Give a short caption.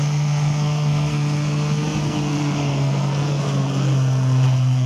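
Off-road vehicle engines running under load, their pitch sinking slowly at times.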